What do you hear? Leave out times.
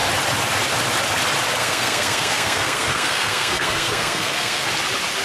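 Jungle stream running over rocks and small cascades.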